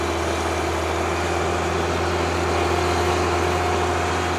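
Tracked snow groomer (snowcat) running steadily as it crawls across the snow: a low engine drone with a steady hum above it, and a higher whine joining about three seconds in.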